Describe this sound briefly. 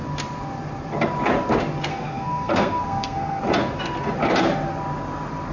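A budgerigar's beak biting and tearing at fresh pea shoots, giving short crisp crunching clicks at irregular intervals.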